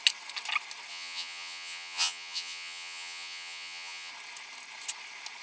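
Small, sparse clicks and crackles of the bulb's silicone-coated glass globe being picked apart with pliers, the shards held together by the coating; a sharper click about one and a half seconds in and another near the end.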